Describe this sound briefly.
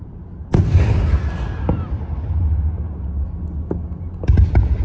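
Aerial firework shells bursting in a display.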